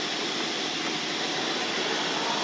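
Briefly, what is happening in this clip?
Steady outdoor background noise with faint, indistinct voices.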